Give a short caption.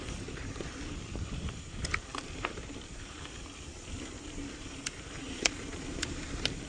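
Mountain bike rolling over dirt and rocky singletrack: a continuous rumble of the tyres on the trail mixed with wind on the microphone.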